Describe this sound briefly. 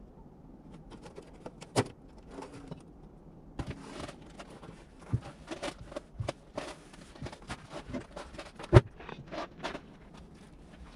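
Irregular clicks, knocks and rustling of things being handled.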